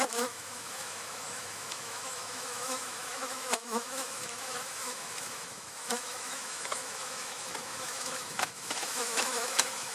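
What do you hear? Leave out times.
Honey bee swarm buzzing in a steady hum around a hive as the swarm is shaken out of its box, with sharp knocks scattered throughout from the box being rapped to knock the bees down.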